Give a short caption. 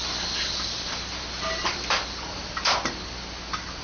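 Hand-held propane cylinder torch hissing into the firebox of a cast-iron wood stove.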